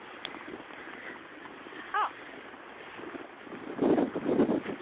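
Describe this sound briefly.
Snowstorm wind buffeting the microphone.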